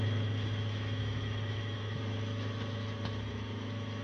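Electroencephalograph chart recorder running with a steady low mechanical hum as its pens trace on the moving paper, with a sharp click right at the start.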